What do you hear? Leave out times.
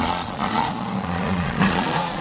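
Mercedes-AMG GT S twin-turbo V8, fitted with shielded downpipes and a fine tune, being revved repeatedly while stationary.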